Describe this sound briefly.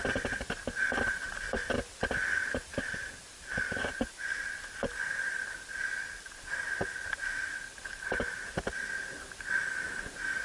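A climber breathing hard in a steady rhythm close to the microphone while scrambling up loose scree, with irregular knocks and scrapes of hands and boots on rock and stones.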